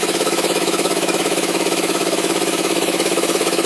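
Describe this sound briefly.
Homemade table saw ripping a long slab of old mahogany, its power unit running steadily under the cut.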